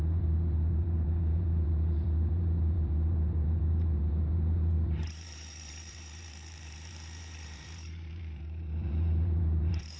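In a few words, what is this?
hammer drill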